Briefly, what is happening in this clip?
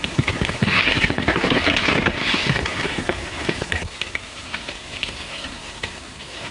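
Gunshots in a gunfight.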